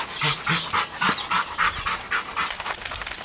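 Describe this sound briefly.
Rottweilers whining and giving short barks in several bursts, over a continual run of quick scuffing and clicking.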